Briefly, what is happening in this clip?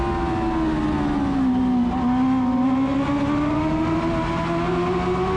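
Dwarf car's motorcycle engine at racing speed.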